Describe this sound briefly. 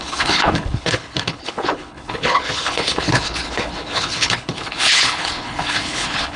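Paper handling on a craft table: a book page rustling.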